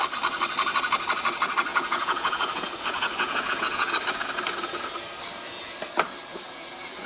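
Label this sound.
hand saw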